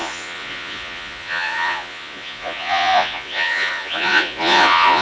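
Domestic geese honking: a quiet start, then a series of short honks from about one and a half seconds in, the loudest near the end.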